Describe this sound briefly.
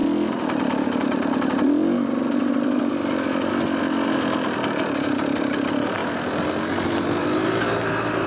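Dirt bike engine running as the bike is ridden along a rough trail, its pitch rising and falling with the throttle.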